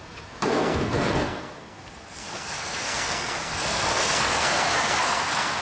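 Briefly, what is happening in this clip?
High-rise concrete tower block coming down in an explosive demolition.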